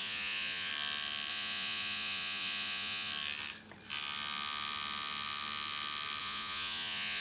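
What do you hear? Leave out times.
Custom-built tattoo machine buzzing steadily as its needles work ink into skin, with many overtones.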